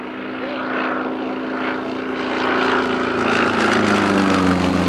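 Sukhoi Su-31's nine-cylinder radial engine and propeller in a flyby, growing steadily louder as the plane approaches. The pitch falls in the last couple of seconds as it passes.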